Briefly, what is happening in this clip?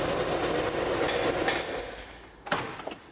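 1995 Chevrolet van's engine running just after a test start with a newly fitted fuel pump and very little fuel in the tank.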